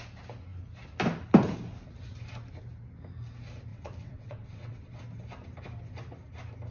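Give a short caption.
Hand tools working on the engine-bay bolts.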